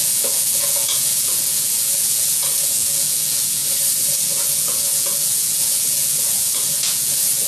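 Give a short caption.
Sliced onions sizzling in rendered chicken fat in a wok, stirred with a wooden spatula that scrapes and now and then knocks against the pan. The sizzle is steady.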